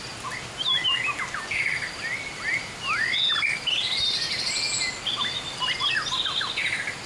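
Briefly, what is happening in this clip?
A chorus of small birds chirping: many quick, overlapping calls that sweep down in pitch, over a faint steady high insect drone and the soft hiss of light rain.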